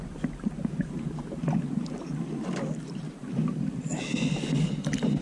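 Small knocks and water lapping against the hull of a small boat rocking at the shore, with a brief higher hiss about four seconds in.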